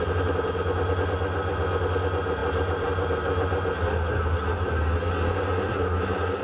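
DJI Phantom quadcopter's motors and propellers running in flight, heard from on board: a loud, steady buzz with a thin high whine over it.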